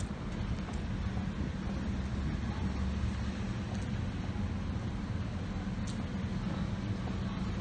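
Street traffic with a steady low engine hum, as of a vehicle idling nearby, and a few faint ticks.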